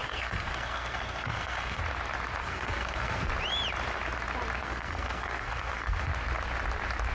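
Audience applauding steadily, with two short rising-and-falling whistles, the first about half a second in and the second about three and a half seconds in.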